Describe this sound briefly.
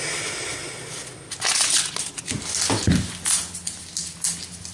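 Irregular clicks, taps and rustling handling noises.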